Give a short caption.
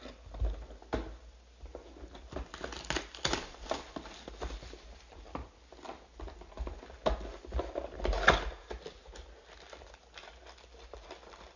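Hands handling Panini Prizm football card boxes and packs: foil pack wrappers crinkling and cardboard rustling, with short clicks and scrapes.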